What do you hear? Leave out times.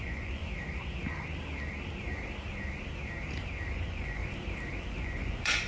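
A faint warbling tone that sweeps quickly and evenly up and down without a break.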